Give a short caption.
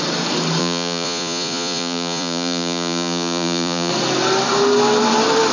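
Fast-forwarded sound of water gushing from a pipe into a plastic barrel: a steady hiss, with faint whining tones that glide slowly upward.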